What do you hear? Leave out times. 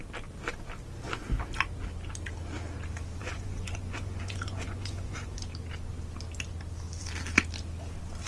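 Close-miked chewing and biting of ripe apricot flesh, with many short wet mouth clicks and smacks. A low steady hum runs underneath.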